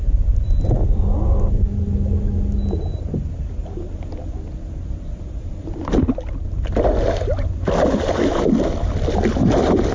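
A hooked bass thrashing and splashing at the water's surface through the last few seconds, after a sharp knock about five and a half seconds in. A steady low rumble runs underneath.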